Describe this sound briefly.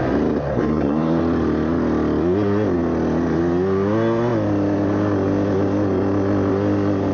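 GasGas MC 65 two-stroke dirt bike engine ridden hard on a trail, its revs climbing and dropping several times as the rider accelerates and shifts.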